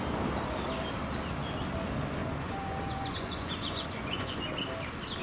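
Concrete mixer truck running, a steady even noise, with birds chirping high above it in quick falling runs of chirps.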